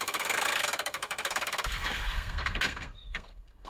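A manual RV patio awning being pulled out: its roller clicks rapidly as the fabric unrolls, then stops a little under two seconds in. About three seconds in comes one sharp clack, followed by a few lighter knocks as the arms are set.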